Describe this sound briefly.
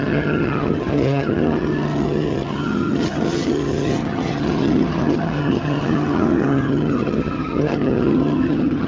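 Yamaha YZ250's single-cylinder two-stroke engine, heard close up from on the bike, revving hard and dropping off again and again as the rider accelerates up the straights and jumps and shuts off into the landings and corners.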